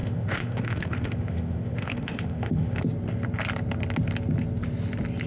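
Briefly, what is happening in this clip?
Plastic zip-top bag of melted slime pressed and squeezed by hand, giving faint, irregular crinkles and crackles of the plastic.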